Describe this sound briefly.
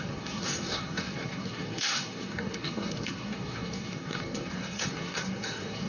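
Close-miked chewing and mouth sounds of eating braised pig's trotters: soft wet clicks and smacks.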